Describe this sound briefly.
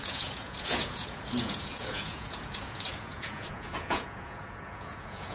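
Joint pops from a chiropractic adjustment of the lower cervical spine.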